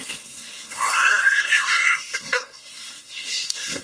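A man's high-pitched giggling laugh, starting about a second in and lasting about a second and a half, with a few fainter laughing breaths after it.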